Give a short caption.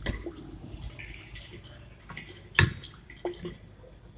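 Liquid swishing in a glass conical flask as it is swirled by hand during a titration, with several sharp clicks of glass.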